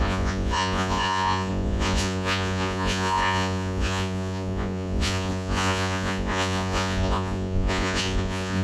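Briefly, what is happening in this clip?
Kitchen utensils and dishes clinking and clattering in irregular knocks.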